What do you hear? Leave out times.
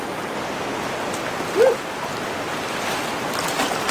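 Steady rush of a flowing mountain creek.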